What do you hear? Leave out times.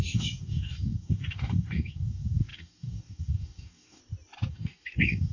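Outdoor ambience.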